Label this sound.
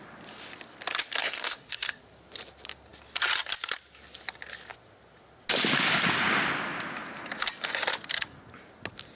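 rifle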